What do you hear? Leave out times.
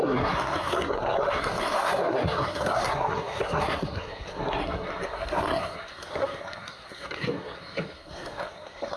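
Water splashing irregularly in a shallow stream, many short splashes one after another. A high, faint pulsing sound runs underneath.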